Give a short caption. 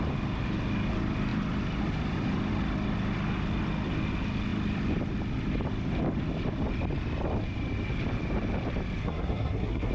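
A small outboard motor runs steadily.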